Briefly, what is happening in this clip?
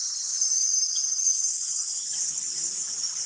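Steady high-pitched insect chorus.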